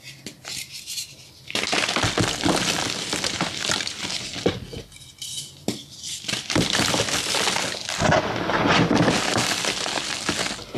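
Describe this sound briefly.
Reformed gym chalk crushed and crumbled by hand into powder.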